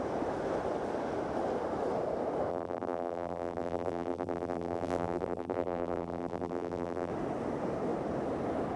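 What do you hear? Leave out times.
Sea surf washing and breaking over shoreline rocks, a steady rushing noise.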